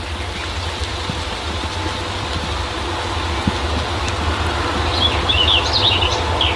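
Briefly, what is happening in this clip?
Steady rain with scattered drops ticking close by, over a low rumble; it starts after a brief silence.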